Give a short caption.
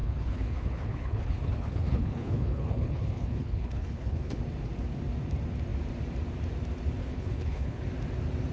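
Steady low outdoor rumble with a constant hum.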